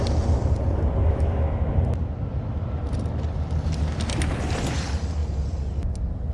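Mountain bike riding downhill on dirt: wind buffeting the rider's microphone as a constant low rumble, with tyres crunching over the ground and scattered clicks and rattles from the bike. A swell of hissing tyre noise comes about four and a half seconds in, as through a corner.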